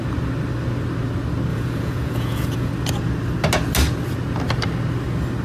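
Hard plastic PSA graded-card slabs clicking against one another as a slab is set down on a stack: a few light clicks, then one sharp clack about three and a half seconds in, over a faint steady room hum.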